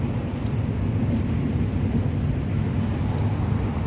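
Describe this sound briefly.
Steady low rumble of outdoor background noise at an even level, with faint small clicks above it.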